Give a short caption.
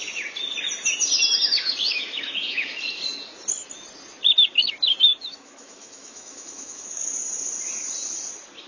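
Birdsong: bursts of short chirping and trilling calls in the first part.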